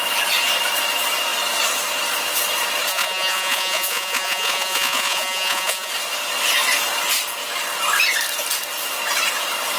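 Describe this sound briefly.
Steady rushing noise aboard a ferry under way, with a high steady whine running through it and scattered crackles and rubbing sounds.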